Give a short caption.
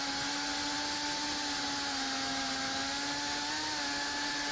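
GEPRC Cinelog35 FPV drone's motors and propellers whining loudly, as picked up by its onboard camera, the pitch rising and falling a little with the throttle.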